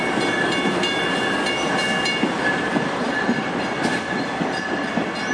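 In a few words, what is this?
train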